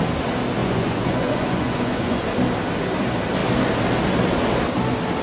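Steady rushing noise like running water, slightly stronger about three and a half seconds in.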